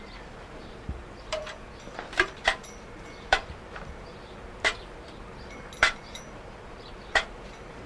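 A metal measuring mug clinking against steel milk cans as milk is scooped and measured out: about seven sharp, ringing clinks spaced a second or so apart.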